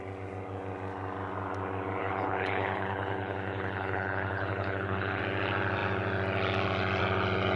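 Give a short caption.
A Piper L-4 Grasshopper (J-3 Cub) and a Cessna L-19 Bird Dog flying past together, their Continental flat-four and flat-six piston engines and propellers droning.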